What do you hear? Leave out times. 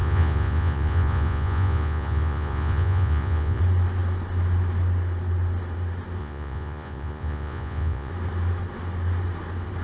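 A car driving steadily, heard from inside the cabin: a low, even engine drone under a constant hiss of tyre and wind noise.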